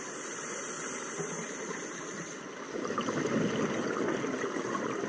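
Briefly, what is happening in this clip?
Scuba regulator breathing underwater.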